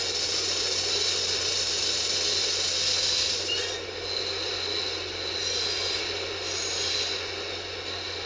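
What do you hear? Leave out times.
Subway train running, loud rattling wheel-and-rail noise with a steady high metallic wheel squeal, building gradually.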